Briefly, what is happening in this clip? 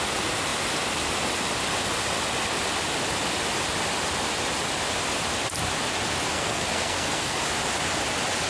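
Steady rush of the Fardagafoss waterfall and its stream cascading over rocks below.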